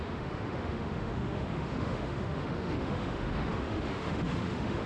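Ocean surf breaking and washing on the shore, a steady rushing noise, with wind on the microphone.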